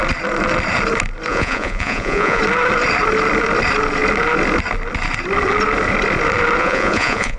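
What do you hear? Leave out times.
Trek X-Caliber mountain bike rolling on pavement, heard from a camera mounted low on its frame: a steady rush of tyre and wind noise with a tyre hum that slowly rises and falls in pitch with speed.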